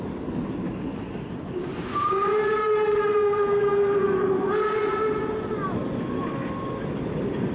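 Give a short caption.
Narrow-gauge steam train's carriages rolling slowly past with a steady rumble.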